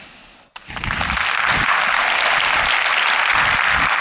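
Audience applauding: the clapping starts about a second in, swells quickly and then holds steady.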